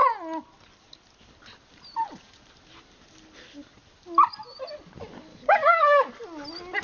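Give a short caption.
Alaskan malamute puppies crying out while play-fighting.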